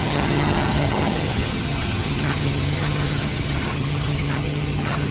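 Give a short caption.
Boat engine running steadily under a continuous rush of water.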